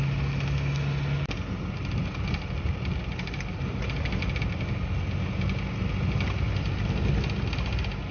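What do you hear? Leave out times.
Old Isuzu Panther van driving, heard from inside the cab.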